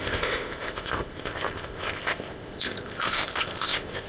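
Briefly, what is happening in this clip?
A person quietly chewing and biting into boneless chicken wings close to the microphone, with a few louder crunching bites.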